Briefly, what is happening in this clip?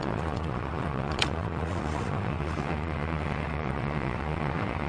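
Cabin running noise of an N700-series Shinkansen at speed, heard from inside the passenger car: a steady low rumble and hiss of wheels, rails and air.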